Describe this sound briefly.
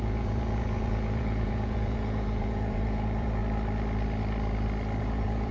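A tugboat's diesel engine running steadily under heavy throttle while working to free a grounded barge, a deep, even engine note.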